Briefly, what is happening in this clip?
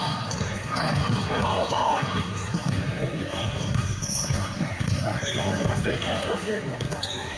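Basketball dribbled and bouncing on a hardwood gym floor during play, with indistinct players' and spectators' voices echoing in a large hall.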